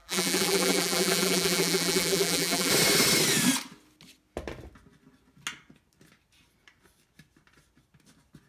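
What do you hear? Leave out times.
Power drill turning a step bit through the thin metal lid of a paint can, boring a hole.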